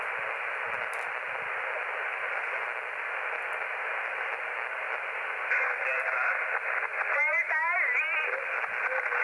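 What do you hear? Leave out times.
HF amateur transceiver receiving lower sideband on 7.085 MHz in the 40-metre band: steady, narrow-band static hiss.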